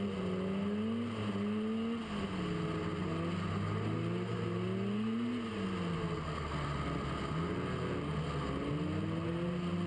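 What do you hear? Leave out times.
Off-road mini buggy engine racing on a dirt track, its pitch rising and falling again and again as the throttle is opened and backed off, over a steady rush of noise from the other buggies' engines close by.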